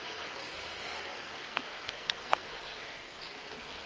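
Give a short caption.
Swatara Creek rapids: shallow creek water rushing steadily over the riffles.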